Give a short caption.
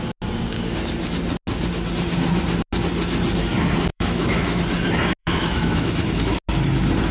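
Coloured pencil scratching back and forth on paper as it shades in a drawing, over a low steady hum.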